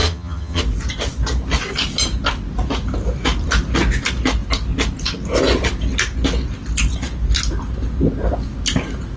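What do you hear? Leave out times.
Soft, close-up mouth sounds of a man eating seafood jjamppong: irregular wet chewing and smacking clicks, with a few louder mouthfuls.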